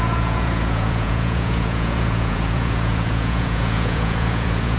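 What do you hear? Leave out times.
A steady low mechanical hum, with a few faint taps.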